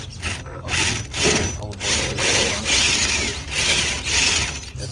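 Scale RC rock crawler with a 35-turn brushed 540 motor, its motor and geared drivetrain running in a string of short throttle bursts as it works its way up a rock step.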